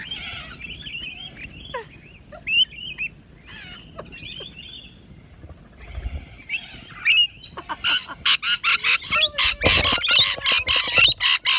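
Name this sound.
lorikeet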